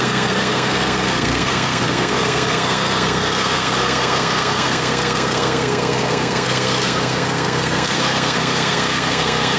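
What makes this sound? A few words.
small engine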